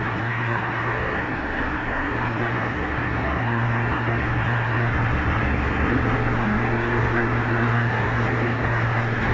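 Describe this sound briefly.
Ventilation fans running: a steady rush of air over a constant low hum.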